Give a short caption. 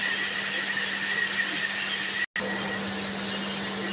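Steady, loud engine-room din of running marine diesel generators: a constant low hum and a high whine over a wash of machinery noise.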